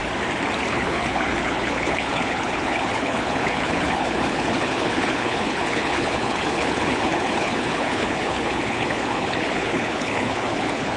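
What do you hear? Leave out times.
Steady flow of water from a hose splashing into a glass fish tank.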